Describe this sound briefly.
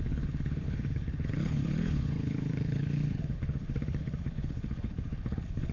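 Off-road dirt bike engine running while being ridden on a dirt track.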